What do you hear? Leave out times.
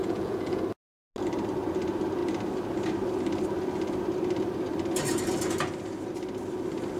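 Steady hum of a kitchen appliance fan.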